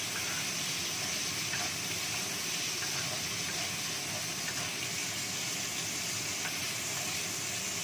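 Small shrimp sizzling in oil in a nonstick wok as a wooden spatula stirs them, over a steady machine hum.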